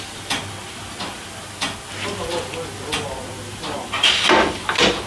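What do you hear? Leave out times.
Levers of a mechanical signal-box lever frame being thrown, with sharp metallic clacks of catches and handles.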